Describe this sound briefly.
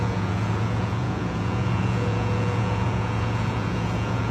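Tracked excavator's diesel engine running steadily as the machine works, with whining tones that come and go and a few brief knocks.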